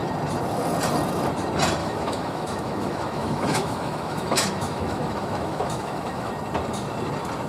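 Talyllyn Railway narrow-gauge train running along the track: a steady rolling rumble with a few sharp clicks of the wheels over rail joints.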